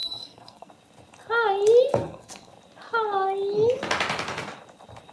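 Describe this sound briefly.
A kitchen knife cutting broccoli on a wooden chopping board: a few sharp knocks spaced out by long quiet gaps.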